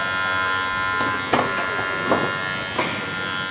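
Electric dog-grooming clippers buzzing steadily as they cut a Shih Tzu's coat, with three short clicks about halfway through.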